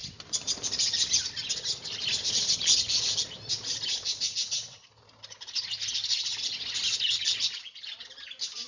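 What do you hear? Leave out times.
A flock of budgerigars chirping and chattering continuously in a dense, high-pitched din with only brief breaks.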